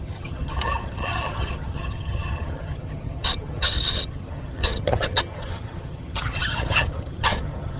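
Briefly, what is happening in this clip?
Scraping, rubbing and knocking handling noises from a spinning reel and rod being worked while fighting a hooked fish. They come as scattered short clicks and scrapes.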